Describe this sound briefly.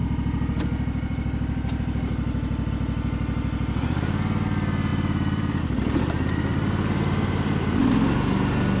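Honda 16.5 hp twin engine of a Craftsman DLT3000 lawn tractor catching just after cranking and running steadily on its test run.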